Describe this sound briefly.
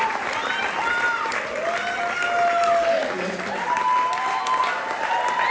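Theater audience applauding and cheering, with many overlapping whoops and shouts over the clapping.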